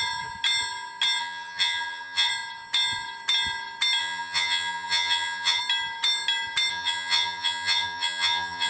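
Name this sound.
crossing bell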